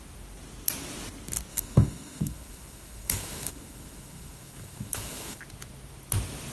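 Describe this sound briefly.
Steel lock pick and tension wrench working in the keyway of a heavy Guard brass padlock.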